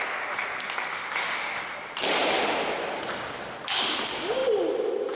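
Table tennis rally: the ball clicking sharply off bats and table in quick succession. A louder rush of noise comes in about two seconds in, and a held tone that dips briefly in pitch sounds from about four seconds in.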